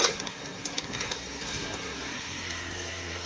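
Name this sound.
gate latch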